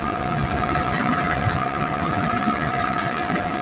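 Steady machine hum with a constant whining tone, like room equipment running, with a few faint ticks over it.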